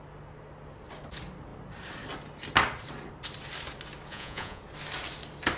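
Handling noises on a workbench: a sheet being slid and rubbed, with two sharp knocks about two and a half and five and a half seconds in, the second as a steel ruler is laid down on the sheet. A steady low hum underneath.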